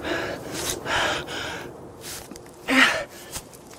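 A man breathing hard and gasping from exertion while carrying a person on his back: a run of heavy breaths, the loudest a strained gasp with a short voiced catch about three seconds in.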